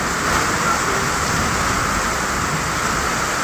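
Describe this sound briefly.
Very heavy rain pouring down onto flooded ground and standing water, a steady, unbroken downpour.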